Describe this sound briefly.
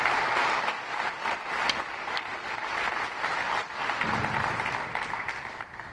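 Snooker audience applauding a shot.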